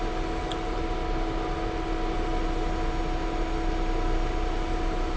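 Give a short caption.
Steady background hum and hiss carrying a few constant tones.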